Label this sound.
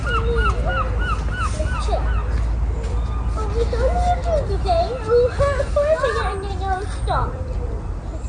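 bird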